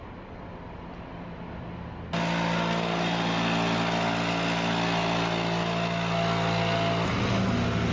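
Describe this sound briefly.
Street sweeper running: a loud, steady machine drone with a wide hiss.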